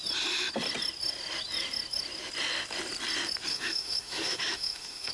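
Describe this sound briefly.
Crickets chirping in a steady pulsing trill, with several short breathy bursts of noise over it.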